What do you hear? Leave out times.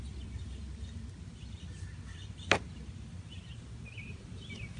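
Outdoor ambience.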